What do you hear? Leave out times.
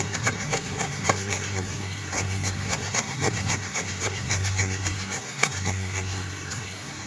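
The sharp spine of a kukri scraped repeatedly along wood, a run of short scratchy strokes that shave off fine tinder for a fire. A steady low hum runs underneath.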